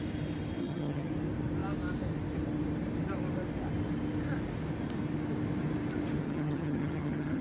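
Passenger train rolling slowly into a station: a steady rumble with a constant hum running under it, and faint voices in the background.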